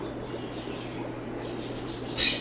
Ditmars Steinway, Queens, NY, USA - Petland Discount Aquarium and Bird Section
Petland Discount Aquarium and Bird Section